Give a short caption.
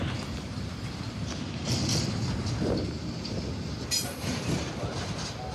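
Intermodal freight train's well cars rolling past: a loud, continuous rumble of steel wheels on rail that surges as each set of wheel trucks goes by, with clickety-clack over the joints.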